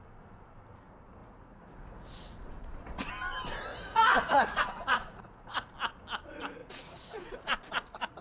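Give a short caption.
Young men laughing.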